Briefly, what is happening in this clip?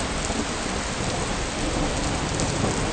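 Steady rain and wind noise with a deep rumble underneath, the sound of stormy weather.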